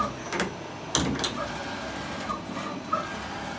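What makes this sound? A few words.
machinery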